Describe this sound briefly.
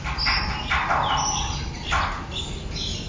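Several birds chirping and calling, short calls overlapping in quick succession, some of them high whistled notes.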